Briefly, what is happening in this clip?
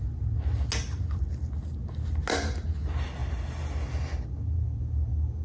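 Hands handling a soft napa leather handbag.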